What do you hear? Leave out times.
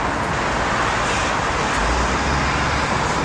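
Steady urban road-traffic noise, a continuous rush from passing vehicles.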